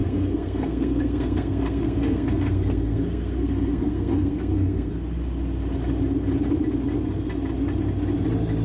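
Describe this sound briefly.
John Deere 450J crawler dozer's diesel engine running steadily under load, with the clanking clatter of its steel tracks, heard close up from the operator's seat in the open cage.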